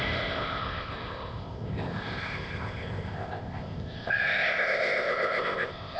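A horse whinnying three times, each call long and wavering, lasting well over a second; the third, near the end, is the loudest.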